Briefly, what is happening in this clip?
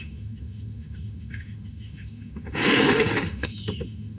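A faint steady high-pitched whine.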